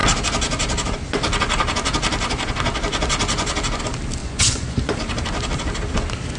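A coin scratching the coating off a scratch-off lottery ticket. Rapid, dense strokes fill the first half, then the strokes thin out, with a few sharper clicks around the middle and near the end.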